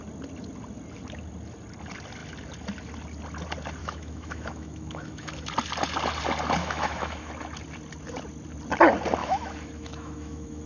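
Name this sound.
water splashing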